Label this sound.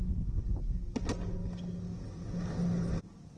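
skateboard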